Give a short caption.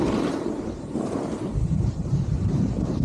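Snowboard sliding and carving through soft fresh snow, mixed with wind noise on the microphone.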